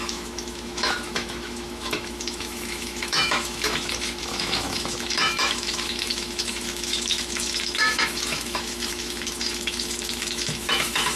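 Salmon fillet sizzling steadily in hot fat in a stainless steel pan while being basted, with a metal spoon scraping and clinking against the pan every couple of seconds.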